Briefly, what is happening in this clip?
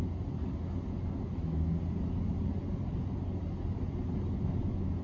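Steady low rumble of heavy demolition machinery running, muffled through an office window.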